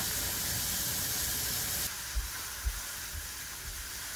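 Pot of mulled wine simmering just at the boil, a soft hissing bubble, with two brief low thumps about two and a half and three seconds in.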